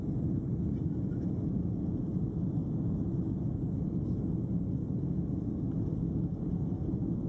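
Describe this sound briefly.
Steady cabin noise of a Boeing 767-300ER in climb after takeoff: engine and rushing-air noise heard inside the passenger cabin, low and even throughout.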